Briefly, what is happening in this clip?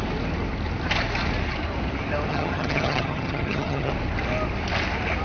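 Steady low rumble of wind buffeting the microphone and water moving around a bamboo-outrigger boat at sea, with faint voices in the distance.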